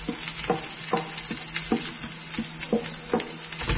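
Cooked shredded chicken and fried onions sizzling in oil in a pan while a spatula stirs them, knocking and scraping against the pan about twice a second.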